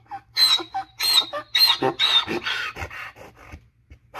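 A donkey at the tail end of a bray: a quick run of short, wheezy, gasping breaths with squeaky high notes, thinning to a few breathy snorts near the end.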